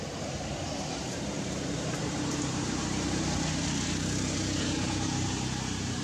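Low engine hum of a passing motor vehicle, swelling to its loudest about three and a half seconds in and then easing off.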